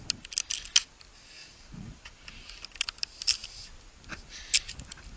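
Slow footsteps crunching through snow and dry weed stalks, heard as three short clusters of sharp crackles about two seconds apart.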